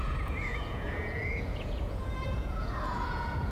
Paysage sonore du parc du Verney à Chambéry, au printemps.
France métropolitaine, France, 8 April 2019, 18:20